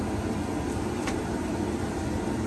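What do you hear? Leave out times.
Steady low rumble of street traffic.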